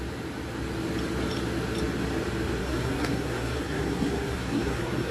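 Steady hum of ventilation machinery, with a couple of faint small clicks about one and a half and three seconds in as parts of the shift kit are fitted to the transfer case by hand.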